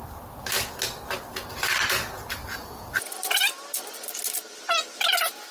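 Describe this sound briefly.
Scattered light clicks and clinks of a timing-chain guide and chain being handled and worked back into place on the engine.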